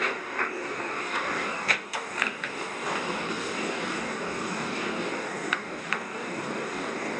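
Steady rushing noise inside a Schindler hydraulic elevator cab in travel, with a few light clicks, most of them about one and a half seconds in.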